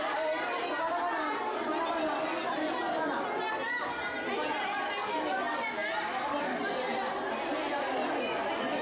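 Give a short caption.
Many children's voices chattering at once, overlapping without pause.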